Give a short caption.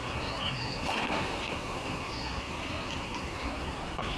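Small birds chirping faintly.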